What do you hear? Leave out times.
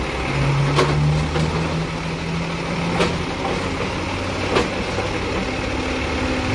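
Garbage truck.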